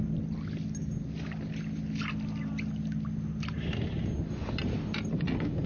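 Steady low hum of the kayak's motor, which cuts out about three and a half seconds in. Water then sloshes and splashes against the hull, with scattered sharp knocks and clicks.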